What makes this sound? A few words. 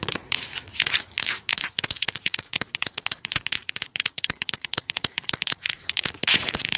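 camera tapping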